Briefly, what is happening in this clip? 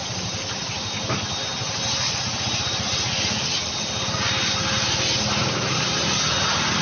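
Steady roadside traffic noise with an engine running nearby, a low even rumble, over a constant high hiss.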